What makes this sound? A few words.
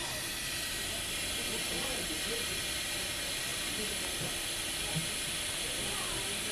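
CPAP machine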